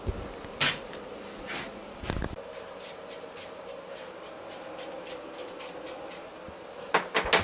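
Scissors snipping hair during a home haircut: a quick, even run of snips at about four a second, with a thump just before and a few louder knocks near the end.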